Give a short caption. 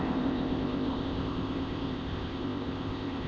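New York City subway J train pulling away.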